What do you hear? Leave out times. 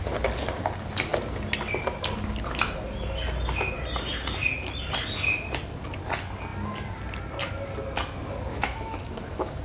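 Close-up eating sounds: two people chewing paratha and chicken curry with mouth smacks and small wet clicks, and tearing the flatbread by hand.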